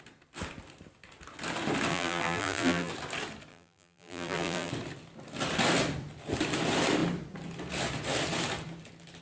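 Utility knife slicing through tape and gift-wrap paper on a cardboard box in short irregular scratchy strokes, with paper crinkling and a sharp click about two and a half seconds in.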